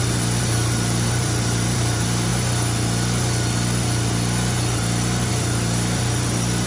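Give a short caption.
Wood-Mizer LT40HD portable sawmill's gas engine running steadily with a throbbing drone.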